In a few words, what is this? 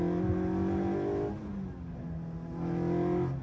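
car engine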